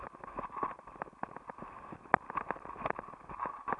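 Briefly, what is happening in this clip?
Mountain bike rolling down a rough dirt trail: irregular sharp clicks and knocks of the bike rattling over bumps, over a steady hiss of tyres on loose dirt.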